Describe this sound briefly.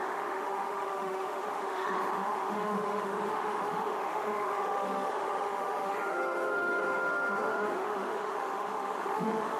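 Many honeybees buzzing together in a swarm: a steady, dense drone, with a few higher held tones coming and going over it.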